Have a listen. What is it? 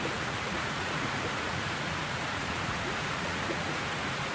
Soundscapes > Urban
ambience fountain city stream
Fontana delle 99 Cannelle, abruzzo, recorded with zoom h6
drip, founta, stream, water